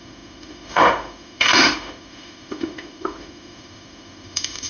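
A chef's knife knocks sharply twice on a wooden cutting board, then taps lightly a couple of times. Near the end there is a brief clatter as sliced broccoli stems drop into a stainless steel steamer basket.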